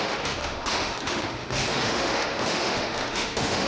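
Fireworks and firecrackers going off: a run of loud bangs about a second apart, each trailing off before the next.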